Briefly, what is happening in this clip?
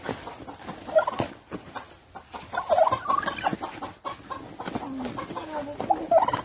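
Domestic fowl clucking.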